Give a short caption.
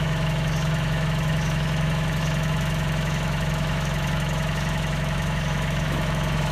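Fiat 500 engine idling steadily.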